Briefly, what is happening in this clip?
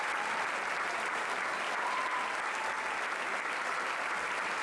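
Theatre audience applauding steadily, a dense, even clapping that holds at one level throughout.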